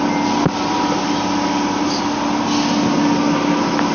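Automatic car wash machinery running with a steady hum while water sprays onto a vehicle, heard through glass. A single sharp knock comes about two-thirds of a second in, and a fainter tick near the end.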